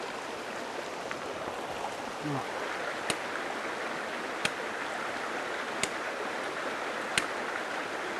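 Five sharp chops of a machete into a green bamboo pole, evenly spaced about a second and a half apart, over the steady rush of a stream.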